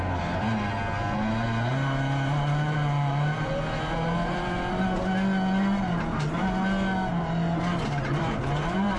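Rally-prepared VW Polo's engine heard from inside the cabin, running hard on a dirt stage, its revs rising and falling repeatedly through gear changes and corners, over tyre and road noise.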